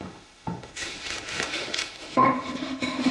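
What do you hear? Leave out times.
Porcelain knocking and scraping with short ringing clinks: the ceramic tank lid of a Toto Drake toilet being handled and set back on the tank.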